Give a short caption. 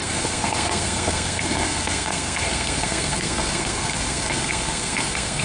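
German shepherd gnawing a fresh raw pig bone, its teeth crunching and cracking on the bone in irregular sharp cracks.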